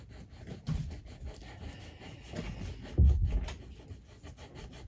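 Green crayon colouring back and forth on paper laid over a book: a rapid, scratchy rubbing. A dull low thump comes about three seconds in.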